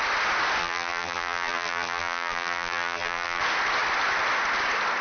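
Audience applauding: dense, loud, steady clapping that begins just before and keeps up evenly.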